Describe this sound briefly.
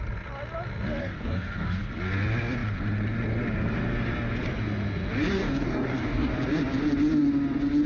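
Dirt bike engine running under load while riding through long grass. Its pitch wanders.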